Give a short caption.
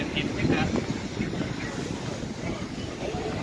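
Street ambience: wind rumbling on the microphone over steady traffic noise.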